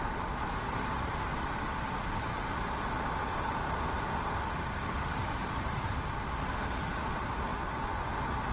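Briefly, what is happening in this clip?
Steady road noise of a car driving at highway speed: tyre roar on asphalt and engine hum, heard from inside the cabin.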